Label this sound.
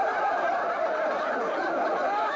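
woman wailing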